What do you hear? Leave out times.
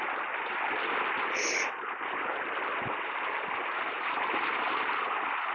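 Steady rush of small waves breaking and washing on a sandy beach.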